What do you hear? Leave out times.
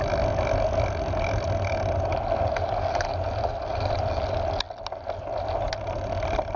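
Mountain bike rolling fast down a gravel dirt track.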